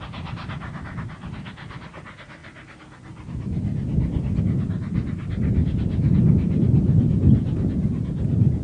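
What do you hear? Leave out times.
Narrow-gauge steam locomotive Axe working a goods train away, its exhaust beating in quick, even chuffs.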